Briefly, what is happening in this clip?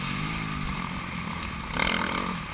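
Honda CRF250R's single-cylinder four-stroke motocross engine, heard from the rider's own bike, revving hard and backing off again and again as it is ridden through the gears around the track, over a steady rushing noise.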